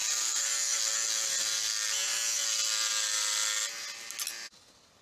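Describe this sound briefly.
Electric power tool running under load on the steel of a motorcycle brake disc: a steady motor whine with a dense hiss, its pitch wavering slightly.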